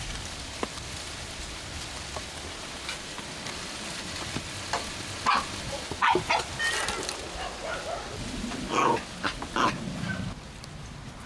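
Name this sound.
dog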